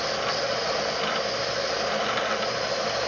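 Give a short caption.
Bridgeport milling machine running under load as a twist drill cuts into a steel axle bearing hub.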